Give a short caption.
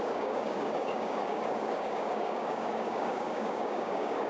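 Vintage R1/R9 subway cars running through a tunnel, heard from inside the front car: a loud, steady noise of wheels and motors on the rails that never lets up.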